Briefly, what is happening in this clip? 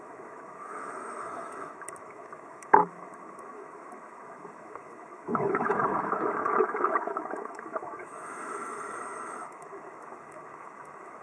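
Scuba diver breathing through a regulator underwater.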